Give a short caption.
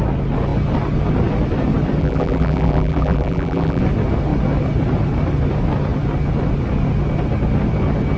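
Harley-Davidson Sportster 883's air-cooled V-twin running on the road, a steady low engine note with wind noise on a helmet-mounted camera.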